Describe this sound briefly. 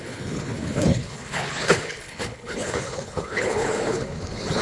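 Traxxas X-Maxx RC monster trucks driving on gravel: the electric motors whine up and down in about four loud swells as the trucks accelerate and slow, over the crunch of tyres on gravel.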